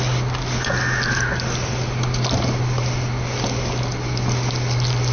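Hands rubbing thick, wet masala paste over and into a whole raw chicken, with soft squelching and small clicks, over a steady low hum.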